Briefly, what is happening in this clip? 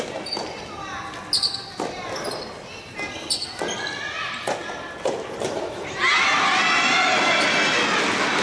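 Soft tennis rally: the rubber ball is struck by rackets and bounces on the floor in a string of sharp hits.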